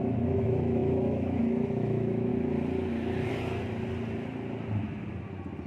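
Motor vehicle engine running close by, steady, loudest in the first two seconds and then slowly fading.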